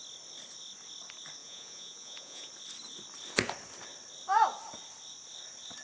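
Steady pulsing chirr of an insect chorus, with a single sharp thump a little over three seconds in as the soccer ball is kicked, and a brief shout from a person about a second later.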